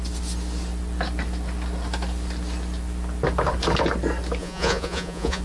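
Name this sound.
battery case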